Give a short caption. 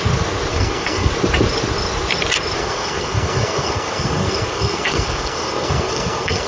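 Insect chirping steadily in a high, evenly pulsed rhythm, cricket-like, over a low rumble. There are a few faint clicks.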